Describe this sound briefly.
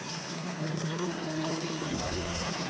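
Hot oil sizzling and crackling steadily in a skillet as a whole fish fries, with a spatula scraping and stirring in the pan.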